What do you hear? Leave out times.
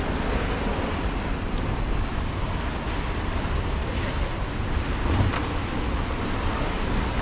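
Steady rush of water pouring down a concrete dam spillway into the channel below, with wind rumbling on the microphone.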